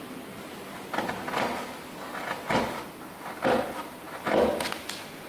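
Steel carving gouge pushed by hand through a soft wood-pulp ornament: five short cuts, roughly one a second, starting about a second in.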